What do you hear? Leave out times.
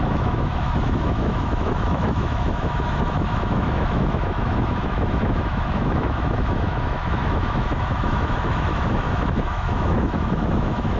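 Steady rush of wind over the microphone and road noise from a racing bicycle riding at speed, with a faint steady whine above it.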